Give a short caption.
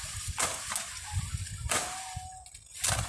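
A hand tool chopping repeatedly.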